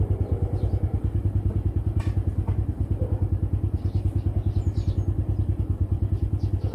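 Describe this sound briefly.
An engine idling steadily, an even low throb that does not change.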